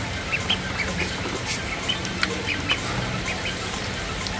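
Ducklings peeping in scattered short, high chirps, with light taps and clicks as they peck at food in a plastic dish.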